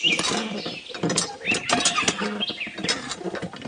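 Irregular clicking and scraping as a painted stick is pushed and worked into the slot of a small model hand pump.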